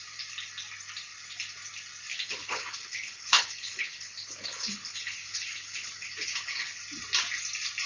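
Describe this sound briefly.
Steady sizzling hiss of chopped garlic and onion frying in oil in a wok.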